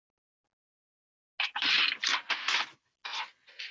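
Writing by hand on paper: a quick run of scratchy strokes starting about one and a half seconds in, then two shorter bursts near the end.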